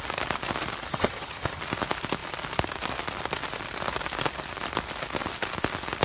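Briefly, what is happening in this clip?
Heavy rain falling steadily on a tarp shelter, with many individual drops ticking sharply.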